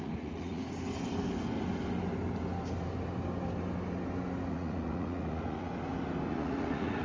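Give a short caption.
Volvo EC210 excavator's diesel engine running steadily as it digs in wet mud.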